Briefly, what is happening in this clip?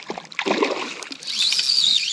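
Fly reel ratchet buzzing in two spells as line runs off or is wound in while a hooked trout is played.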